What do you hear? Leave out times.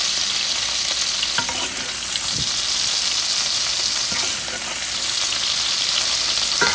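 Sirloin steak sizzling in butter and oil in a cast iron skillet as it is basted with a spoon. The steady sizzle swells and eases as the hot juices are spooned over, with a few light clicks of the metal spoon against the pan.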